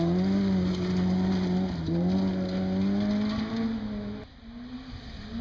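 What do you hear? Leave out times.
1400 cc-class rally car engines driven hard on a gravel stage, the engine note repeatedly climbing and dropping through gear changes and lifts as the cars come past.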